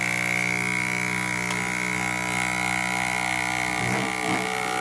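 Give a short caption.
Vacuum pump of a FoodSaver V2490 vacuum sealer running steadily while pumping down a canister connected directly to its outlet.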